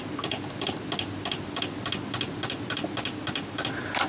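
Computer mouse button clicked over and over, about three clicks a second, each press and release heard as a pair of faint ticks.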